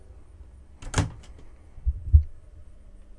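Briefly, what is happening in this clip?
A sliding closet door in an RV bedroom.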